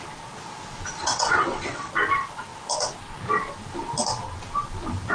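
Three faint computer mouse clicks about a second and a half apart over near silence, the kind made when choosing a pen tool from an on-screen menu.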